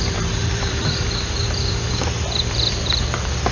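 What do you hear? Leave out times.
Forest ambience dominated by insects: a steady high-pitched drone with short repeated chirps, over a low steady hum and a few faint clicks.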